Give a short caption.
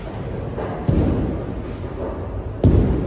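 Bowling alley sounds: bowling balls thudding down onto the lanes several times over a constant rolling rumble.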